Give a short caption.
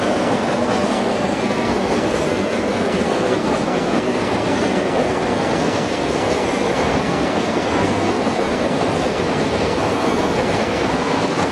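Electric-hauled container freight train passing close by, its wagons rumbling and clattering over the rails.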